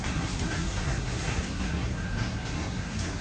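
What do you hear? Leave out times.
Covered hopper cars of a Canadian Pacific freight train rolling past in a steady rumble, with a few wheel clacks and a thin steady whine.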